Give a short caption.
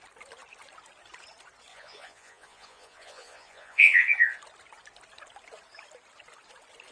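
Red-vented bulbul calling.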